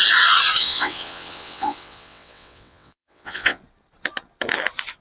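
Hot tempering oil sizzling in a stainless steel pan as the gongura chutney goes in, the sizzle dying away over the first two or three seconds. Then a steel spoon scrapes against the pan a few times as the chutney is stirred.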